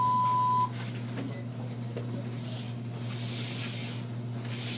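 Pole-mounted IV infusion pump giving one steady beep, about a second long, that cuts off sharply, over a steady low hum.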